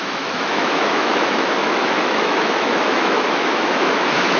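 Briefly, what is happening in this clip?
Fast mountain river rushing over boulders.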